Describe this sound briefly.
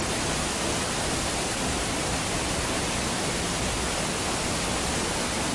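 Stäubifall, a powerful 100-metre single-drop waterfall.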